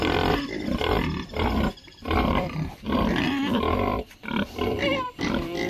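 Pigs grunting and calling in a string of short, irregular bursts, begging for food at feeding time.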